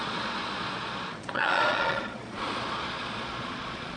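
A man sniffing deeply at a glass of beer, drawing long breaths through the nose with his nose in the glass; the loudest breath comes about one and a half seconds in.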